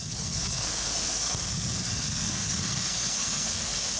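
Soviet P36 4-8-4 steam locomotive running past at close range: a steady high hiss over a continuous low rumble of the engine and its wheels on the rails.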